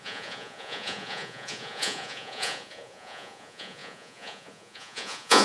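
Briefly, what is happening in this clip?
Chuck key turning the scroll gear of a Hurricane HTC125 woodturning scroll chuck, the jaws sliding with a run of small metallic clicks and a faint whir.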